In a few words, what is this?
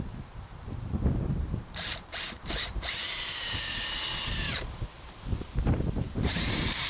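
cordless drill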